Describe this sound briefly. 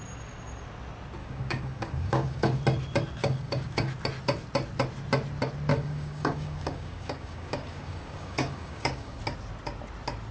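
A glass baking dish is set down on a wooden cutting board with one knock.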